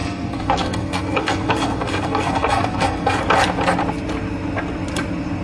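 Hand ratchet clicking in irregular runs as a 10 mm bolt is loosened.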